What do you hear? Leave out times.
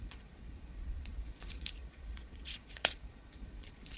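Small clear plastic bags of resin diamond-painting drills crinkling and clicking now and then as the strip of bags is handled.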